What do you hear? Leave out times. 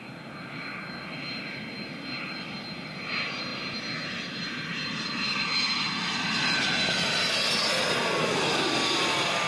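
Twin-engine jet airliner on final approach to land, passing low overhead.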